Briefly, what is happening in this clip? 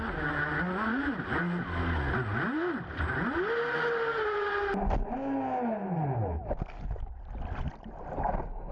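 Onboard sound of a twin-engine RC speedboat running fast over choppy water, its motor pitch rising and falling over and over with throttle and the waves, with water rushing against the hull.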